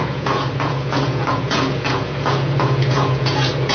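A slotted metal spatula stirs and scrapes in a metal kadai, making sharp clicks about three times a second. Under the clicks is a light sizzle of mustard seeds, urad dal and chana dal frying in sesame oil for a tempering.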